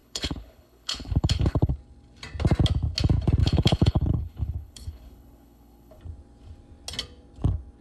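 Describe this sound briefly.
A utensil clattering and scraping in a stainless steel pan as chopped onions are stirred.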